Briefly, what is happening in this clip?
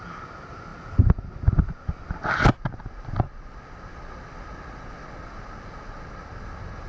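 Steady rushing of a small waterfall pouring down close to the microphone.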